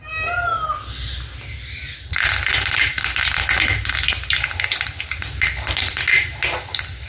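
Mustard seeds spluttering in hot oil: a dense run of sharp crackling pops that starts about two and a half seconds in and thins out near the end.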